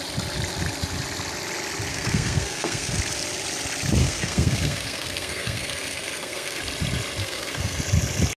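Floating fountain aerator spraying water into a fish pond: a steady hiss of spray and splashing, with irregular low thumps on the microphone. The sound cuts off abruptly near the end.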